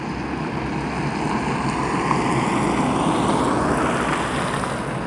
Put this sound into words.
Soundscapes > Urban
voice 10 14-11-2025 car
What: Car passing by sound Where: in Hervanta, Tampere on a cloudy day Recording device: samsung s24 ultra Purpose: School project